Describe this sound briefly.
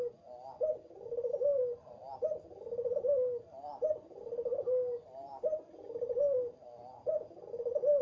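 A ringneck (Barbary) dove giving its courtship cooing.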